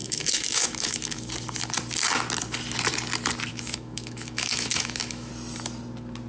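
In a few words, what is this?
card pack wrapper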